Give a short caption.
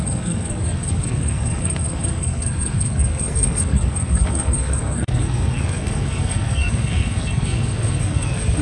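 Outdoor background noise: a steady low rumble under a continuous high-pitched whine.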